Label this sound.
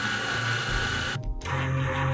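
cordless drill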